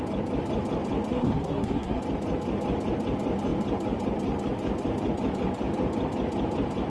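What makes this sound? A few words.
boat engine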